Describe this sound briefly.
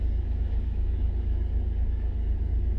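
Steady low rumble of a car standing at an intersection, heard from inside the cabin.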